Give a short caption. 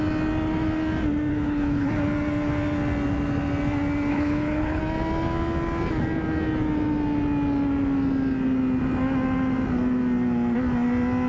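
Yamaha FZ6N's inline-four engine running at road speed.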